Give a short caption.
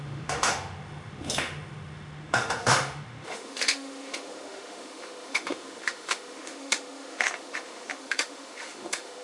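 Steady hum.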